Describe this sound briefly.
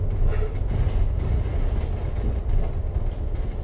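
Alexander Dennis Enviro500 double-deck bus heard from on board: a steady low engine and road rumble with occasional faint rattles and clicks.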